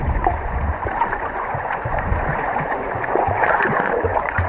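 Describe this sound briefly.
Muffled rushing and gurgling of water heard with the camera underwater, swelling louder several times.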